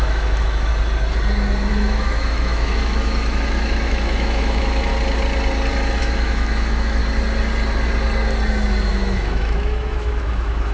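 Truck engine idling, a steady low rumble, with a higher steady hum over it from about one and a half seconds in until near the end.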